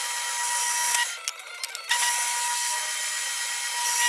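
Small electric drill with a fine twist bit whining at high speed as it bores through a thin brass plate. It stops for about a second a little past a second in, then runs again and stops near the end.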